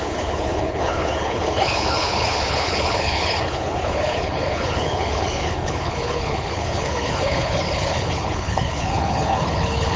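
Electric motor and gear whine of an RC crawler working in deep mud, with a brief higher whine about one and a half to three and a half seconds in.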